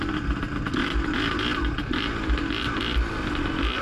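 Yamaha DT 180's single-cylinder two-stroke engine running at low revs in slow traffic, its pitch wavering slightly up and down with the throttle.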